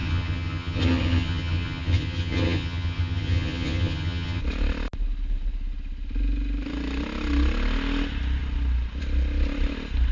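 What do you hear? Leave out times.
A motor vehicle's engine running with a deep, steady rumble, mixed with repeated clattering and rattling knocks.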